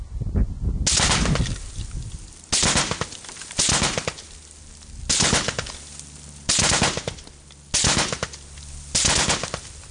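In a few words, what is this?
machine gun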